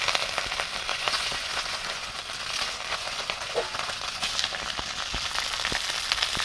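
Pieces of rohu fish frying in hot oil in an aluminium karai: a steady sizzle full of small crackles and pops.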